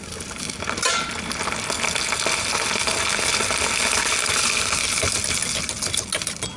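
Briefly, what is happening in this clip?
Food frying in oil in a steel pot, a steady sizzle, with sharp clicks and scrapes of a spatula against the pot, in several stretches.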